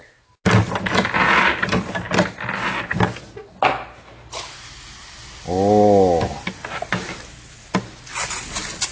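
Hand-pumped 20-litre backpack sprayer being worked to build pressure: irregular knocks and creaks of the pump lever and piston, with a sharp click about three and a half seconds in, on a newly replaced piston packing that now holds pressure. A short rising-and-falling tone follows a few seconds later, and a hiss near the end.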